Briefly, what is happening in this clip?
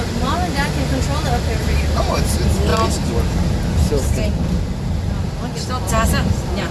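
Steady low rumble of a car's road and engine noise heard from inside the cabin while driving, with quiet talking over it.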